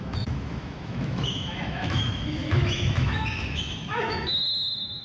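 Basketball game sounds on a gym court: the ball bouncing and sneakers squeaking in short high chirps, then a referee's whistle blown once for about a second near the end.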